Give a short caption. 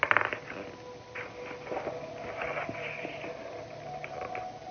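A hardcover picture book's page being turned.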